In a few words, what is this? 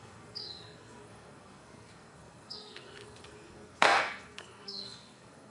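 concrete block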